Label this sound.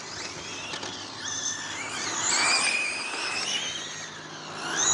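RC car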